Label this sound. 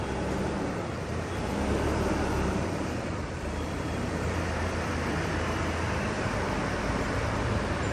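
truck engine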